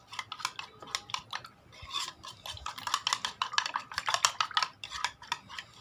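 Metal spoon beating raw eggs in a bowl: fast, rapid clicking taps of the spoon against the bowl with a wet whisking sound, and a brief lull about one and a half seconds in.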